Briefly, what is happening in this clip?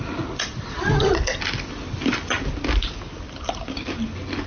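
Tortilla chips of loaded nachos being bitten and chewed close to the microphone: scattered crisp crunches, a few sharp ones.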